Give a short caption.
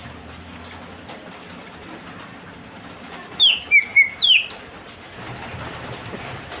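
Cucak ijo (green leafbird) singing in five short bursts of rapid, repeated chirping notes with pauses between them.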